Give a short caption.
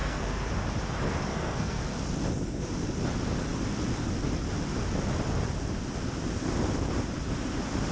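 Steady, loud rush of airflow buffeting the microphones of a camera mounted on the outside of a Pipistrel Virus SW 100 light aircraft in flight, on its descent to land.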